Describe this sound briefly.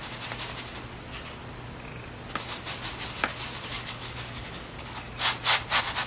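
Fine silica gel crystals sliding and trickling out of a tilted dish into a plastic tub: a faint, steady gritty hiss.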